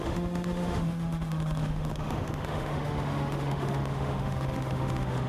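Yamaha FZ-09's inline three-cylinder engine running at speed from the rider's seat, its pitch sliding slowly down as the revs drop, over heavy wind rush.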